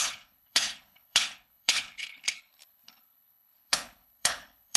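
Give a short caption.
Blacksmith's hand hammer striking a glowing hot steel bar on an anvil while forging a coat hook.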